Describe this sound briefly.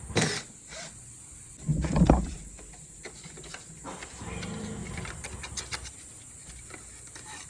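Corded electric drill driving a mud-mixer paddle through thick epoxy in a plastic bucket. The motor whines up to speed again and again in short runs.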